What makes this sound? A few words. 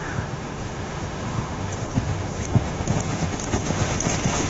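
horse hooves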